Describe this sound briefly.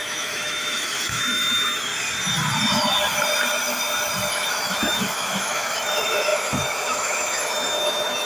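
Vacuum cleaner running steadily over a wooden floor, with a few short knocks and low bumps as it is pushed about.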